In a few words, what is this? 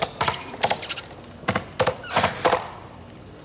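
axe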